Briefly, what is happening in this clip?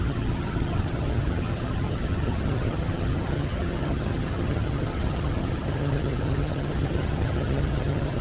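Boat motor running steadily underway, a continuous low rumble with a fainter hiss above it.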